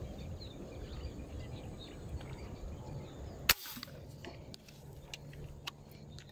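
Rustling handling noise, then a single sharp crack about three seconds in, followed by quieter outdoor ambience with faint bird chirps.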